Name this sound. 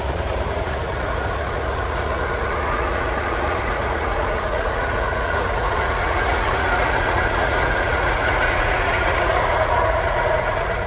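van engine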